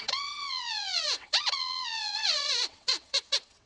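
Sweep's squeaky puppet voice: two long squeaks that fall in pitch, then a few short squeaks near the end.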